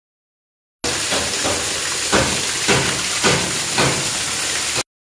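Water jet gushing and splashing, a steady rushing hiss with louder surges about every half second. It starts suddenly about a second in and cuts off suddenly just before the end.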